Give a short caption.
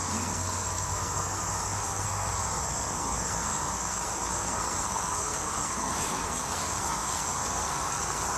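A chorus of singing insects: a steady high-pitched drone with a regular pulsing trill along its top.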